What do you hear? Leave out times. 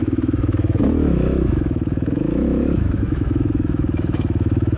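Dirt bike engine under the rider, revving up and falling back again and again as the throttle is worked through tight trail riding.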